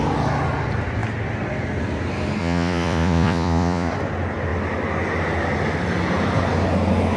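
Steady outdoor traffic noise, with a low engine hum from vehicles running or passing on the street. There is one short sharp tick about halfway through.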